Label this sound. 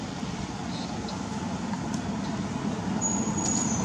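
traffic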